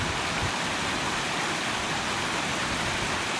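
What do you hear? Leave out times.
Steady rush of water running over the rocks of a shallow stream.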